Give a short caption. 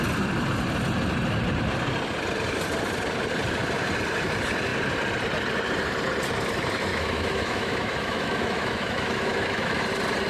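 John Deere 6115M tractor's diesel engine working hard under load, pulling a weight sled.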